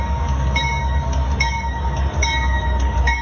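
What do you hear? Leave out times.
Freight train's lead diesel locomotive sounding its horn.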